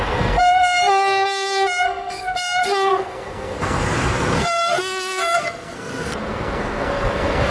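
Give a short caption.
Two-tone horns of French electric locomotives sounding series of short blasts that alternate between a low and a high note, with some longer held notes, over the noise of trains passing.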